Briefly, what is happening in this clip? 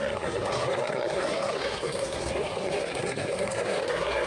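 Steady engine-like drone, continuous with a few brief dips, while a toy army truck is driven along by hand.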